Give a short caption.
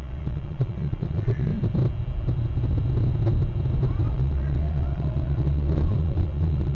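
Steady low wind rumble on an outdoor nest-cam microphone, with faint, short, high chirps of birds now and then.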